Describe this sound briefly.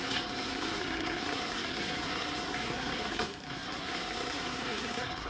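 Small gasoline engine of a Ruggedmade hydraulic log splitter running steadily, its hum shifting pitch several times as the hydraulic pump takes and releases load while the ram works.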